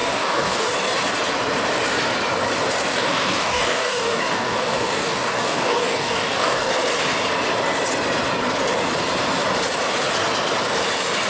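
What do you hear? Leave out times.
Double-stack intermodal freight train of container well cars passing close by: a steady, loud noise of steel wheels rolling on the rails and the cars rattling.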